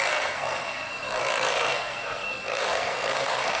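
Hilti Nuron cordless rotary hammer drilling into a concrete slab: a steady grinding hammer with a high whine, surging louder about three times before it stops abruptly near the end.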